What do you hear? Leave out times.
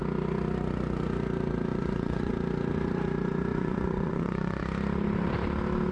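Go-kart engine running hard during a race, its pitch rising and falling slowly as it speeds up and slows down.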